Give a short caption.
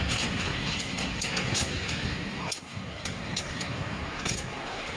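Steel tie wire being twisted around rebar with a hand tying hook: a dozen or so irregular, sharp metallic clicks and scrapes over steady background noise.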